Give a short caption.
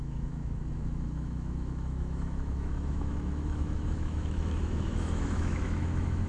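Suzuki GS motorcycle engine running steadily under way, with wind and road noise.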